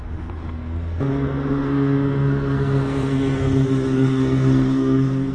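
An engine or motor running at a steady, even pitch, a low hum that starts abruptly about a second in.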